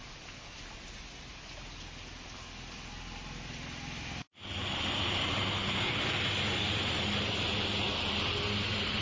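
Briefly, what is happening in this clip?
Steady heavy rain hissing down on the road, foliage and flood runoff.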